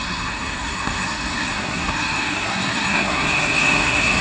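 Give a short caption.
Red electric multiple-unit trains running past at a distance, a steady rumble that swells and fades.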